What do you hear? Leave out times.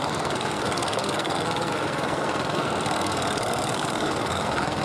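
Engines of several motorised outrigger fishing boats running steadily as the boats pass.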